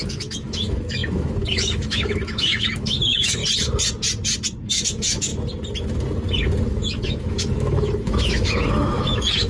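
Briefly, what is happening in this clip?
A flock of budgerigars chattering in many short chirps and squawks, with wings fluttering as birds fly to and from a hand holding greens.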